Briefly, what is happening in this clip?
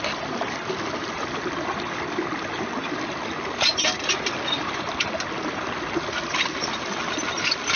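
Small metal tin and its contents being handled in leather work gloves.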